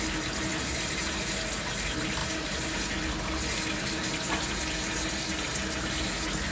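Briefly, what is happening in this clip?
Dielectric water flushing from the wire guide of a Charmilles Robofil 440 CC wire EDM machine, spraying and splashing steadily into the work tank while the machine runs, with a faint steady hum underneath.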